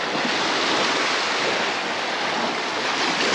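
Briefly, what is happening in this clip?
Baltic Sea waves breaking and washing in on the shore.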